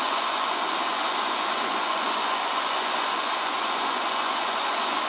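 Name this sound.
heat gun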